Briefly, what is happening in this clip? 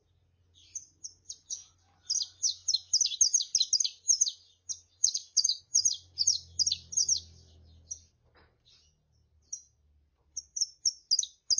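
Saffron finches singing and calling.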